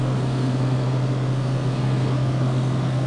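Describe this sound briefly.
Cabin noise of a Cessna Conquest twin turboprop in flight: a steady deep propeller drone with a rush of engine and airflow noise over it, heard from inside the cabin.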